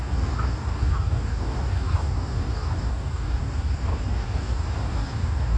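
Outdoor ambience: wind rumbling on the microphone, with faint short bird chirps every second or so and a faint high insect trill in the background.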